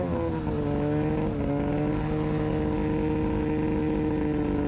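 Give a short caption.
Two-stroke Arctic Cat mountain snowmobile engine being ridden through deep powder, its pitch rising and falling over and over as the throttle is worked.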